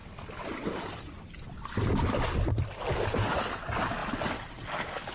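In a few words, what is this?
water splashing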